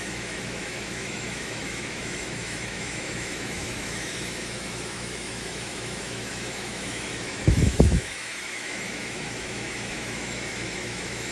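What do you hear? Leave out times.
Dyson Supersonic hair dryer blowing steadily on a high setting: a rush of air with a faint high motor whine.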